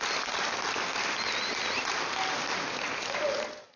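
Audience applauding, the clapping thinning out and fading down, with a faint high whistle or two. It cuts off shortly before the end.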